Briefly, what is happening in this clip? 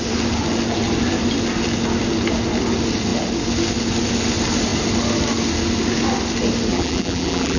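Slices of marinated beef sizzling on a yakiniku tabletop grill: a steady hiss over a low hum, with faint restaurant chatter.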